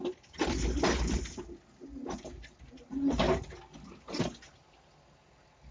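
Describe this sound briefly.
Caterpillar D6 dozer's diesel engine running while the machine crawls along, heard from inside the cab, with loud irregular clanks and rattles from its steel tracks and body.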